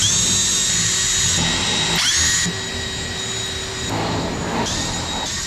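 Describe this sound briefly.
Power drill running in two runs.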